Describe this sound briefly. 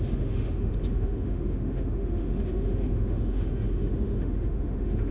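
Steady low rumble of a car's idling engine, heard from inside the cabin, with a few faint clicks.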